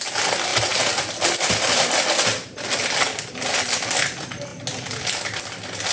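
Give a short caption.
Foil cake-mix packet crinkling and crackling loudly as it is handled and worked open, in several long stretches with brief pauses between them.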